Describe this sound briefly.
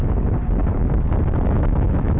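Wind buffeting the microphone of a camera carried on a moving road bicycle.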